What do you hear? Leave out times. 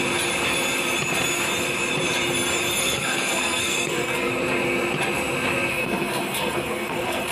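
Rotary tablet press running steadily as it compresses one-inch chlorine tablets: a dense metallic clatter of the turret's punches with rapid small clicks and a steady high whine.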